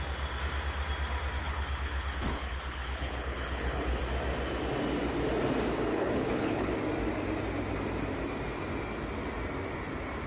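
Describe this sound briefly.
Cologne Stadtbahn line 18 car heard from inside while running between stops: a steady rumble of wheels on the track and the car body.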